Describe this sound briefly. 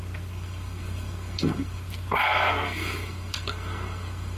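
A man drinking from a soda can: small mouth and can clicks.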